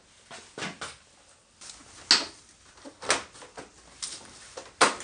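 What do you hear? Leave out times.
Plastic body cowl of a Daelim Citi Best motorcycle being pulled and worked loose by hand: several sharp plastic knocks and clacks.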